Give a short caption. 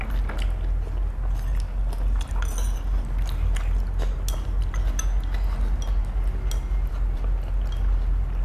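Close-up eating sounds: chewing and biting of shredded chicken salad and rice, with a spoon and chopsticks clicking against ceramic bowls many times, over a steady low hum.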